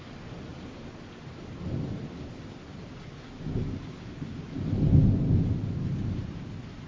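Thunder rumbling: a low rumble that swells three times, about one and a half seconds in, about three and a half seconds in, and loudest a little past four and a half seconds in, then dies away.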